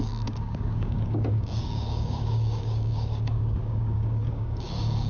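Yamaha 100 outboard motor running with a steady low hum as the boat trolls. Over it comes a rasping hiss from the large conventional fishing reel being worked; the rasp comes and goes and is strongest near the end.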